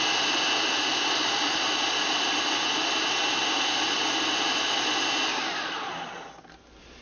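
Food processor motor running at full speed, blending thick hummus, with a steady high whine. About five and a half seconds in it is switched off and winds down to a stop, its whine falling.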